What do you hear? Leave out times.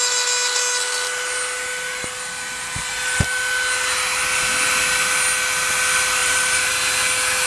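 Dremel rotary tool with a small diamond bit running at a steady high speed, grinding into a broken titanium-nitride drill bit stuck in a broken bolt in a transfer case output shaft: a steady high whine over a grinding hiss.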